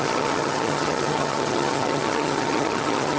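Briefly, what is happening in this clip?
Propeller-driven aerobatic plane's engine and propeller heard from the cockpit during manoeuvres: a loud, steady drone mixed with rushing air.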